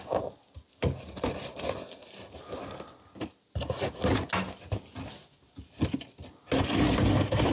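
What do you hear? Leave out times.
A knife slicing through packing tape on a cardboard box, with scattered scrapes, taps and knocks of the cardboard being handled.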